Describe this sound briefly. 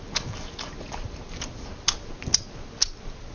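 Close-miked eating sounds.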